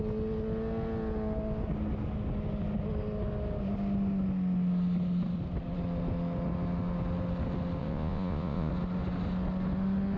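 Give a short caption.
Motorcycle engine at track speed, heard onboard, with wind rushing over the microphone. The revs hold, dip.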